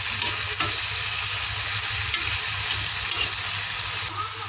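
Pork pieces with onion and garlic sizzling in hot oil in a pan, with a few light clicks of a spoon stirring them. The sizzle eases slightly near the end.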